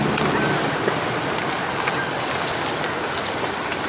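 Steady outdoor background noise, an even hiss, with one sharp click about half a second in.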